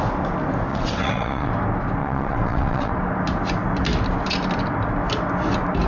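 Fluting pliers crimping the flange of a metal aircraft wing rib: a run of sharp, irregular metallic clicks and creaks as each flute is pinched in, the loudest about four seconds in, over a steady background noise.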